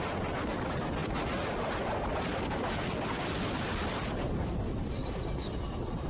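Wind rushing over the microphone of a phone filming from a moving car, mixed with road noise: a loud, steady rush. A faint wavering high whistle comes through briefly about four and a half seconds in.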